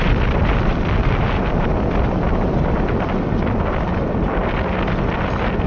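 Wind buffeting the microphone of a fast-moving, low-mounted camera: a steady rush of noise with a deep rumble underneath, heaviest near the start.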